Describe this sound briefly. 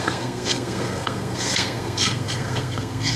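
Small upsweep carving knife shaving wood off a hand-held carving.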